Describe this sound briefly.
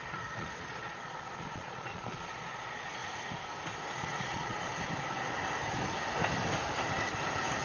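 BR Standard Class 5 steam locomotive 73129 running in with its train and passing close by, steam hissing loudly.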